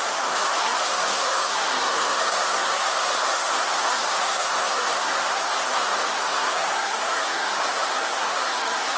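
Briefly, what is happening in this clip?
Rushing water of a fast mountain stream tumbling over a small stepped weir and rocks: a steady, even rush.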